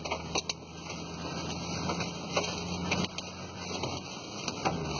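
Car engine running with a steady low hum inside the cabin, its note dropping near the end, while wind-driven rain pelts the windshield in frequent sharp taps during a severe storm.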